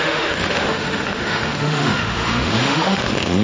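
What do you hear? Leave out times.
Mitsubishi Lancer Evolution rally car's turbocharged four-cylinder engine revving hard through a tight chicane, its pitch repeatedly rising and falling as the driver gets on and off the throttle.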